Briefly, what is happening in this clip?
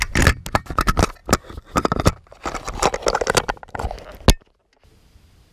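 Fingers rubbing and scraping on an action camera's housing as it is handled, with many sharp clicks and knocks.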